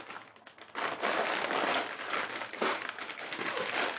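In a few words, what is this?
packaging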